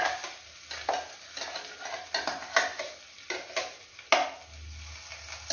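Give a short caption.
Metal spoon scraping and clinking against a steel bowl and kadhai as almond paste goes into masala frying in oil, with irregular clicks throughout over a steady sizzle.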